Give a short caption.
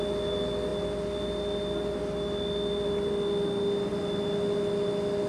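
Fire truck's engine running at a steady speed to drive its aerial ladder: a constant droning hum.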